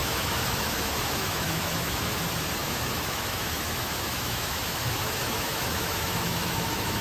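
Heavy hailstorm downpour, rain and hail pelting a concrete porch and walkway, making a dense, steady hiss in which no single impact stands out.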